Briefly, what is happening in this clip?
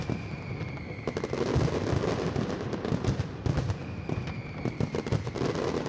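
Pirotecnia Martí fireworks display: a continuous barrage of crackling effects and bursting shells.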